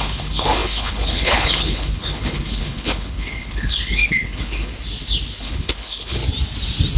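Outdoor background noise with a few short bird chirps. A louder low rumble builds over the last two seconds.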